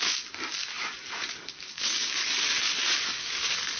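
Clear plastic shrink wrap crinkling as it is pulled off a long cardboard box and crumpled, in uneven rustling stretches, the longest starting about two seconds in.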